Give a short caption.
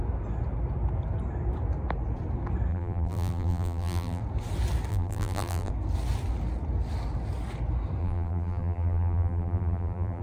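Outdoor woodland ambience.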